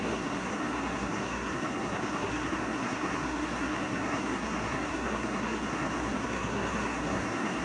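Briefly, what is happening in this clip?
Diesel engine of a Volvo fire truck carrying a Bronto Skylift aerial platform, running steadily to power the platform's hydraulics.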